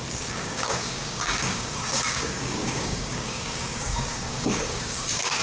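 Plastic takeout containers, lids and cups being handled: a few short clatters and crinkles, the sharpest near the end, over a steady background hiss.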